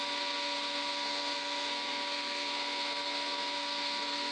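Steady background hiss with a few steady hum tones underneath, unchanging throughout; no distinct events.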